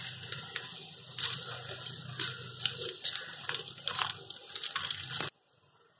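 A spoon stirring crushed ice and soda water in a glass: a steady fizzing hiss with irregular clinks of spoon and ice against the glass. It cuts off suddenly about five and a half seconds in.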